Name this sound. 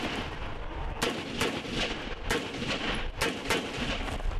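rifle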